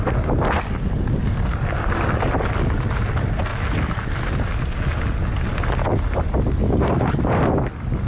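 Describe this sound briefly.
Heavy wind buffeting and rumbling on the microphone of a camera carried on a mountain bike ride, swelling in irregular gusts.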